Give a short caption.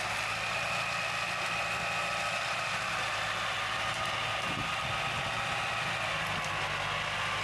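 Engine of a mechanical sugarcane loader (a 'crab') running steadily while its grab arm loads cane onto a truck, its pitch wavering slightly.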